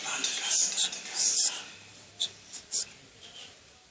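A man laughing softly and breathily into a handheld microphone, with whispered, airy puffs of breath. Two faint clicks come later.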